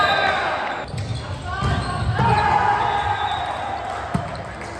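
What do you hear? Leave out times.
Indoor volleyball rallies echoing in a gym hall: players' voices shouting and calling over the sharp smacks and thuds of the ball being played.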